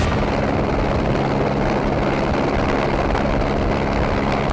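Helicopter running steadily, heard from on board: an even drone with a low hum underneath.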